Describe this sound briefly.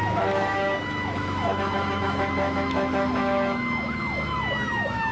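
Fire engine siren heard from inside the cab, sweeping through slow wails and fast yelps.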